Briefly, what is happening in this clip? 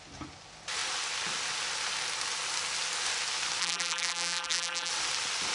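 Sliced onions frying in butter and olive oil in a pan as they caramelize.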